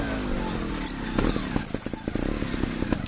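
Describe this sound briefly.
Trials motorcycle engine at low speed, blipped again and again.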